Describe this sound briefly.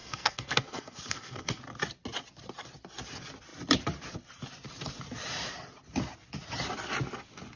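A cardboard shipping box being opened by hand: its flaps are pulled back and torn, with scraping and rustling of cardboard and many irregular clicks and knocks.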